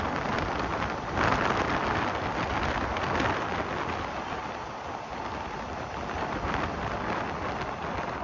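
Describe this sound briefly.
Wind buffeting a microphone held out of a moving passenger train's window, over the train's running noise on the rails.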